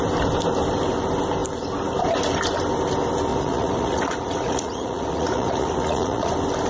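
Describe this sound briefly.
Border collie's paws sloshing and splashing water in a shallow plastic paddling pool, with scattered small splashes and drips.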